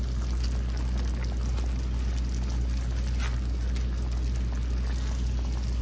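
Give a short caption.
Coconut milk bubbling at the boil in an aluminium wok, stirred now and then with a wooden spatula, over a steady low hum.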